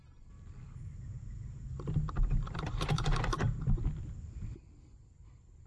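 Handling noise from a rifle-mounted setup: a run of mechanical clicks and knocks over a low rumble, lasting about three seconds. It fits a suppressed FX Impact M3 .25 air rifle having its side-lever action cycled and being re-aimed between two shots.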